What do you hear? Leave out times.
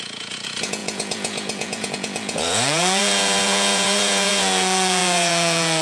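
Large 90cc two-stroke chainsaws, the first a Stihl MS 660, on a dynamometer pull. Each saw idles, snaps to full throttle.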